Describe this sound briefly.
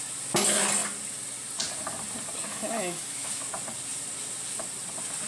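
Ground pork sausage sizzling steadily as it browns in a nonstick frying pan, stirred and scraped with a wooden spatula.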